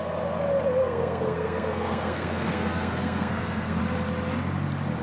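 Engine of a log-salvage work boat running steadily, with a whine that drops in pitch about a second in. The sound grows louder near the end.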